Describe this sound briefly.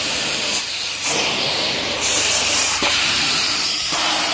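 Carpet-cleaning extraction wand drawn over carpet.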